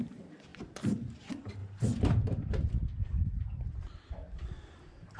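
Handling noise from a fish being unhooked by hand from a multi-hook line: scattered knocks and rustles, with the loudest thud about two seconds in.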